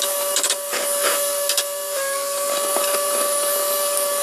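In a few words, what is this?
hammer on anvil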